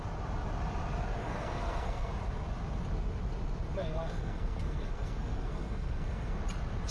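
Steady low rumble of a vehicle heard from inside its cabin, with faint voices now and then. A man starts talking and laughing near the end.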